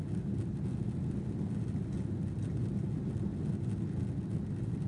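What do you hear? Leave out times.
Steady low rumble of a Boeing 777's jet engines and rushing air, heard inside the passenger cabin during takeoff.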